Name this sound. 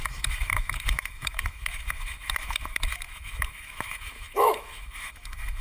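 camera handling noise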